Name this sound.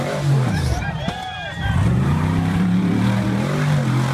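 buggy engine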